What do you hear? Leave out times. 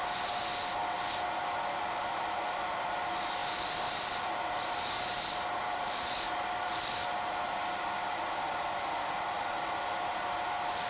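Bench motor spinning a sanding disc with a steady high whine, grinding sperm whale jawbone.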